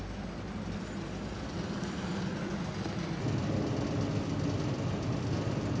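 A motor vehicle's engine running close by, a steady low rumble that grows gradually louder and steps up about three seconds in.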